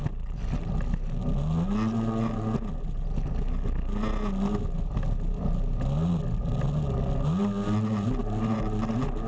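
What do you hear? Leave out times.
Jet ski engine racing, its pitch sweeping up again and again as the throttle is opened and eased, over the rush of water and spray.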